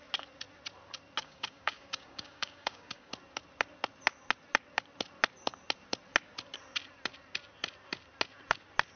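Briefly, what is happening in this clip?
Wooden pestle pounding chilies, shallots and salt in a stone mortar.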